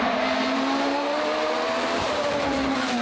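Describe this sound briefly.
Hill-climb race car engines at full throttle, one run after another, each revving up and dropping sharply at every gear change as the cars accelerate past.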